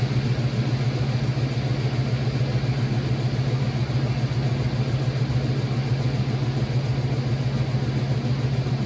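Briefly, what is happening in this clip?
2007 Whirlpool washing machine running through its permanent press cycle: a steady, unchanging motor hum over a bed of mechanical noise.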